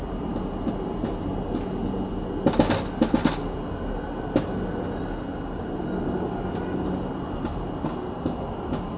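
Dry-erase marker writing on a whiteboard: short scratchy strokes and taps, the loudest a quick cluster about two and a half seconds in, over a steady low rumble.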